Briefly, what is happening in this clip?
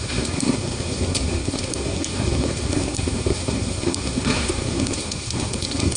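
Wood fire crackling, with sharp pops scattered irregularly over a low steady rumble.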